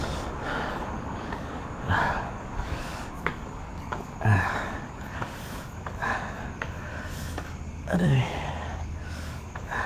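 A person breathing heavily, with a noisy breath every second or two and a short voiced breath falling in pitch near the end. A few sharp clicks and a low steady hum lie underneath.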